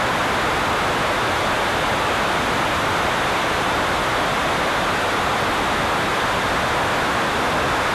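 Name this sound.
ducted fan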